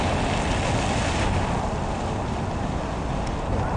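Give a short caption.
City street ambience with road traffic running steadily.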